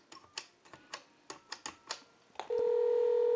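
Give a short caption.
A touch-tone telephone keypad being dialed: a quick run of about a dozen short touch-tone beeps, each with a button click.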